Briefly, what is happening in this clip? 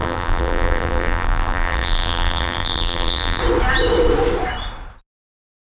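Wild birds calling around a lake: many short, high chirps from small birds.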